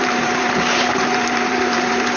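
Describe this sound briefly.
Steady sizzling of food frying in mustard oil in a pan as marinated chicken is added, over a steady electrical hum from the cooktop.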